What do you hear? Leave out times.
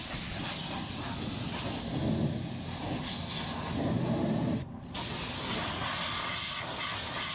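Blower fan of a used oil-fired forced-air furnace running, a steady rush of air as it blows dust out of the unit; it sounds okay, with no screech.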